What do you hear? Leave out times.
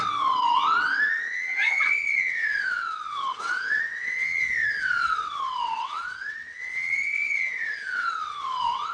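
Emergency-vehicle siren wailing.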